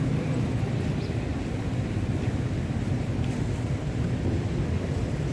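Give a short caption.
Steady low rumble of outdoor street ambience: road traffic mixed with wind on the microphone.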